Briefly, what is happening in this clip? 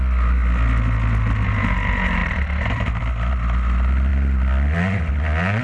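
Two-stroke Yamaha YZ motocross bike's engine heard close up from on board while riding the track.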